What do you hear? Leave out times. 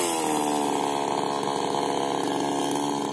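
Two-stroke petrol chainsaw running at full throttle and cutting wood.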